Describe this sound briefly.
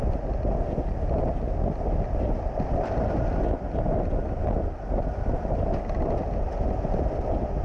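Steady wind rush buffeting the camera microphone, over the low rumble of a flatbed tow truck travelling at highway speed.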